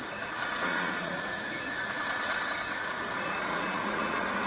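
Radio-controlled scale model fire engine driving slowly: a steady engine-like running sound with a thin, steady high tone over it.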